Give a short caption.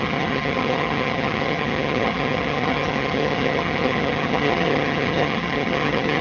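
Steady low mechanical hum.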